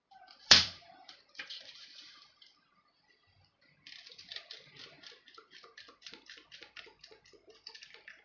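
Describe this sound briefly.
Three sharp knocks of things set down on a hard surface.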